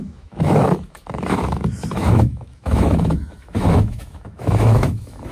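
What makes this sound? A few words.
footsteps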